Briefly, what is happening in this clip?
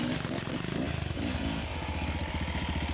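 Dirt bike engine on a rough trail climb, the throttle opened and closed again and again so the pitch keeps rising and falling.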